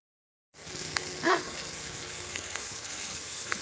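A dog gives one short bark about one and a half seconds in, over a steady crackly hiss of outdoor noise on a phone microphone.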